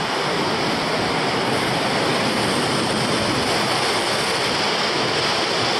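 Steady rushing wind noise on the microphone of a camera riding on a moving e-bike.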